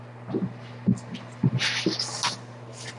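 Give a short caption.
Thumps and knocks of a person moving about and handling things close to the microphone.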